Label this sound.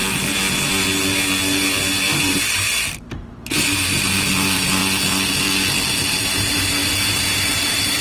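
impact wrench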